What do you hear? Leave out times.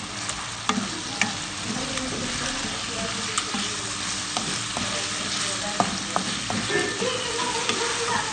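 Chicken pieces and sliced onion sizzling in hot oil in a wok while a wooden spatula stirs them, with frequent sharp clicks of the spatula scraping and tapping the pan.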